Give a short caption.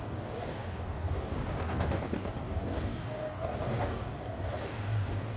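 Canadian National double-stack container well cars rolling past close by: a steady low rumble and clatter of steel wheels on the rails.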